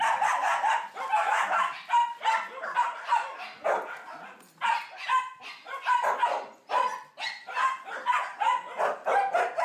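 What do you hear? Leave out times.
Two Siberian huskies vocalizing as they play-fight: a near-continuous string of short, pitched barks and yips, with a few brief lulls.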